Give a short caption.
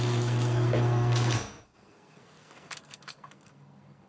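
Garage door opener running.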